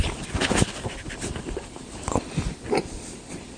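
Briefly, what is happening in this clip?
Close-miked biting and chewing of a sausage, egg and cheese bagel sandwich, in irregular bursts of wet mouth sounds and crunches.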